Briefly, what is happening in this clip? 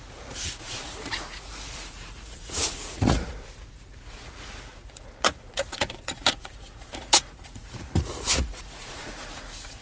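Handling sounds at the rear seats of a BMW 3 Series (G20).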